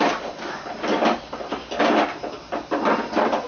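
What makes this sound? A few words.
toys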